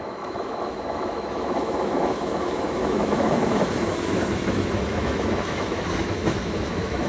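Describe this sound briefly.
Vy Class 75 Stadler FLIRT electric multiple unit running along the platform.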